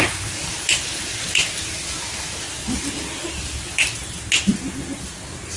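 Fingers snapping five times at uneven intervals to call a young spotted dove. Near the end there is a brief high-pitched chirping sound.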